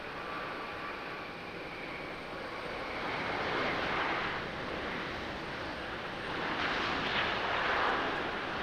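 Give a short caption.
The Rolls-Royce Trent XWB jet engines of an Airbus A350-900 during the landing rollout: a steady rushing roar with a high engine whine that falls slowly in pitch.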